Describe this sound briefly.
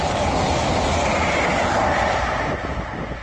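Express passenger train passing close at high speed on a main line.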